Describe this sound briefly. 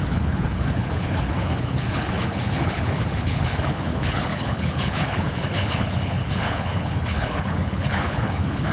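Freight train flatcars loaded with steel slabs rolling past at close range: a steady heavy rumble of steel wheels on the rails, with many short knocks and clanks from the cars.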